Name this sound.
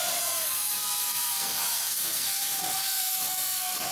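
steam locomotive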